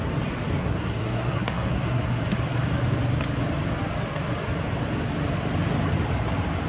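Steady low rumbling background noise, with a few faint short high clicks.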